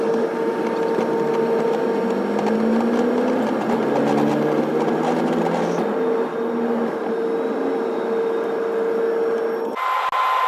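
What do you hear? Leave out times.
Turboprop airliner's engines and propellers heard from inside the cabin.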